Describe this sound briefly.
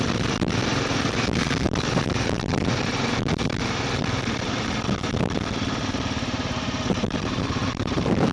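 Motorcycle engine running steadily at cruising speed, heard from on the moving bike under a broad rushing noise.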